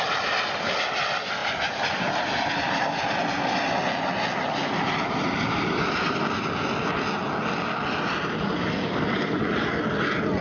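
Aermacchi MB-339 jet trainer flying past, its single turbojet giving a steady rushing jet noise that grows slightly louder near the end.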